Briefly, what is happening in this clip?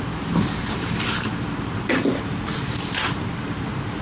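Scissors snipping into a cardboard parcel, a dozen or so short, sharp cuts and clicks at irregular intervals, mixed with the rustle of the box being handled.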